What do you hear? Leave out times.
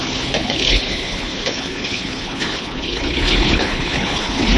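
Steady low engine rumble with scattered light clicks and knocks.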